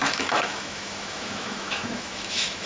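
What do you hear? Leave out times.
A couple of faint clicks.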